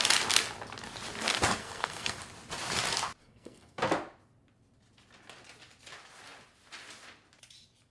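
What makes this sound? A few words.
plastic wrap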